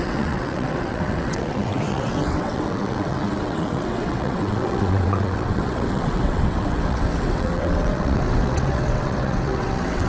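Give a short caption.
Steady rushing noise of flowing river water and wind.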